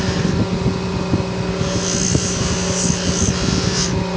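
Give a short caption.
Bench buffer motor running with a steady hum while a motorcycle wheel hub is held against its buffing wheel, which is charged with black emery compound, giving an uneven rubbing hiss.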